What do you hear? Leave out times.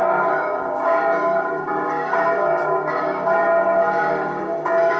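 Five bronze church bells from San Rufino Cathedral's six-bell ring in E-flat, electrically swung together in a continuous festive peal (a 'distesa'). Their strokes overlap steadily in a dense clangour.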